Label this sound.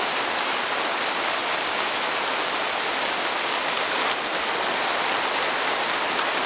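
crowd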